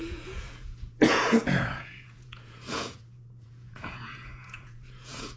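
A man coughing and clearing his throat, the loudest cough about a second in, with several short hissing breaths around it: his reaction to the burn of an extremely hot cinnamon lollipop on his tongue and lips.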